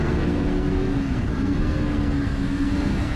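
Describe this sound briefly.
A vehicle engine running hard at track speed. Its pitch climbs under acceleration and drops back at shifts and braking, several times over.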